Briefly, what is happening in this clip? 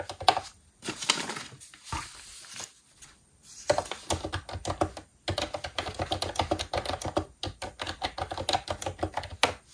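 Typing on a computer keyboard.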